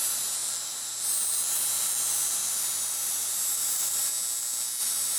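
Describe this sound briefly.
Steady low electrical hum with a faint buzz.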